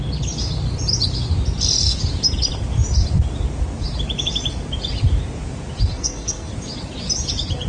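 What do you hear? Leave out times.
European goldfinches twittering: many short, high chirps in quick runs, over a low steady hum and occasional dull thumps.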